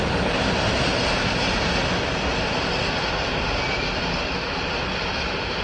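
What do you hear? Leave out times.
Freight train of tank wagons running away along the track: a steady noise of wheels on rails that slowly grows fainter as the last wagons recede.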